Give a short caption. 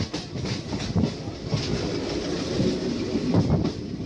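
Indian Railways passenger coach running along the track, heard from its open window: steady rolling noise with the wheels clicking over rail joints and points.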